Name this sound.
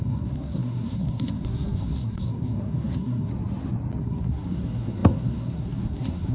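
knife cutting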